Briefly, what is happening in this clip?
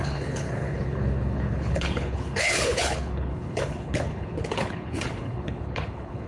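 Skateboard wheels rolling and rumbling on the concrete of a skate bowl after the rider falls off, with a couple of louder scrapes.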